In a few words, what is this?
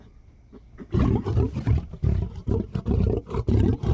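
lion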